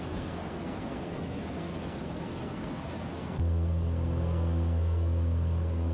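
Twin-engine piston airplane in its climb after takeoff. First a steady rushing noise of wind and engines from a camera outside on the wing, then about three and a half seconds in it changes abruptly to the louder, steady deep propeller drone heard inside the cabin.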